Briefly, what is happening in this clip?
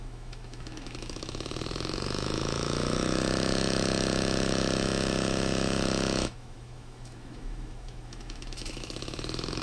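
A click.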